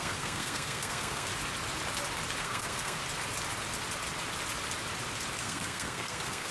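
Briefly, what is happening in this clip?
Steady rain, an even hiss with scattered sharp drop ticks.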